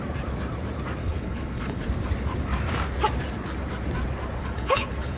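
Two short animal calls over a steady low rumble: a faint one about three seconds in and a louder one about four and a half seconds in.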